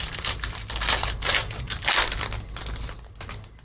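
Foil trading-card pack being torn open by hand: a run of crackly crinkling and tearing rustles, the loudest about two seconds in, thinning out toward the end.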